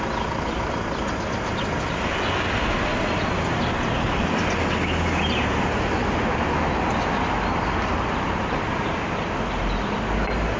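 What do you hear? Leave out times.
Steady street traffic noise.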